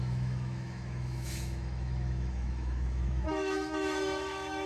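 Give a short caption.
A heavy truck's diesel engine running with a loud, steady drone.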